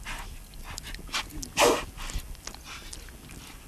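Tasmanian devil mother and joeys making a series of short, rough calls, the loudest about one and a half seconds in.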